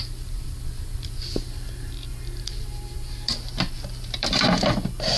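Scattered light clicks and taps from toy figures and a wooden toy stable being handled, sparse at first and bunching into a quick cluster near the end, over a steady low hum.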